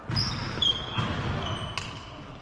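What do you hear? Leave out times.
Doubles badminton play on a wooden sports-hall floor, echoing in the large hall: repeated sharp racket strikes on the shuttlecock, thudding footsteps and short high shoe squeaks.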